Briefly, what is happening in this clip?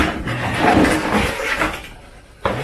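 Cardboard and packing paper rustling and crinkling as parts are unpacked from a plastic poly cart tub.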